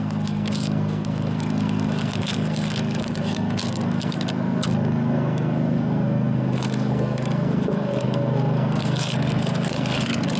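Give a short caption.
Parchment paper crinkling and rustling in quick irregular crackles as it is pressed and folded into a cast iron Dutch oven, with scissors snipping the paper. A steady low hum runs underneath.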